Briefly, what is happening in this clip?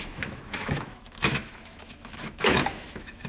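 Sharp plastic clicks and knocks, about ten scattered through, as a Mitsubishi Lancer Evolution X outer taillight housing is pulled free of the body and its wiring plug and bulb sockets are worked loose.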